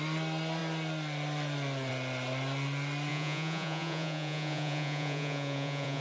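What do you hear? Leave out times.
Two-stroke chainsaw on a chainsaw mill running at full throttle while ripping a log lengthwise. Its engine note wavers slowly up and down as the load changes.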